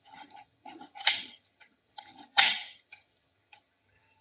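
Kitchen knife slicing spine gourds (kantola) on a wooden chopping board: a run of crisp cuts, the two loudest just over a second apart in the middle.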